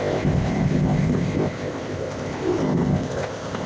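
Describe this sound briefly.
A pack of motocross bikes running together, engines idling and revving up and down in overlapping waves as the riders pull away in turn.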